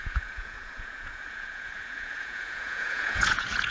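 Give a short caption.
River water sloshing and splashing close to the microphone as a swimmer moves through it, over the steady rush of small cascades.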